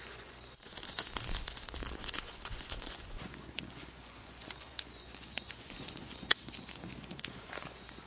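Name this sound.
knife scraping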